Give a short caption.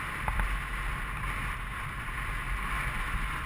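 Mountain bike rolling downhill on a dirt and loose-rock trail: knocks and rattles as the wheels hit stones, with wind on the helmet camera's microphone growing steadily louder as the speed builds.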